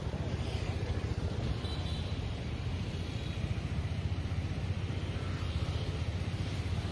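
Steady low rumble of a motorbike ride: the engine running while moving along the street, with wind buffeting the microphone.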